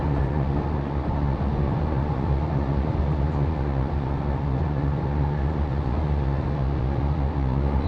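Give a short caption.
Running sound inside a JR Kyushu 811 series electric train's motor car at speed: a steady rumble of wheels on rail and traction motors, with faint scattered clicks.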